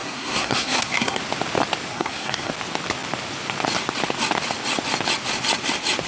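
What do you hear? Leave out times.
Steady rain falling, with many separate drop hits.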